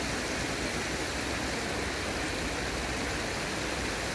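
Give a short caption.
Shallow stream water rushing steadily over a rocky riffle.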